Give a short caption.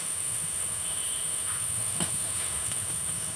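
Spring rolls deep-frying in oil over medium heat in a metal kadai: a steady, quiet sizzle, with a couple of sharp taps of a metal spatula against the pan.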